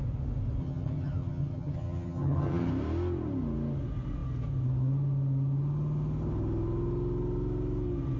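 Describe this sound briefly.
Supercharged 427ci LS V8 with a 4.5L Whipple blower, heard from inside the car's cabin.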